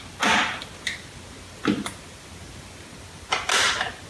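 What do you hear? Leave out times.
A handful of irregular clicks and knocks over faint room tone.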